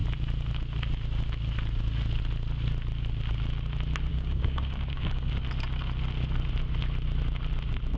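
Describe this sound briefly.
Wind buffeting the camera's microphone.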